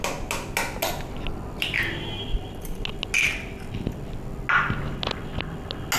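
Steel spoon tapping an egg to crack its shell: a quick run of sharp taps, about four a second, at first, then scattered clicks and cracks as the shell is opened, and a fresh cluster of taps near the end as the next egg is struck.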